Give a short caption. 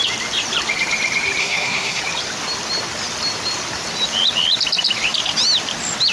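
A waterfall's steady rush of falling water.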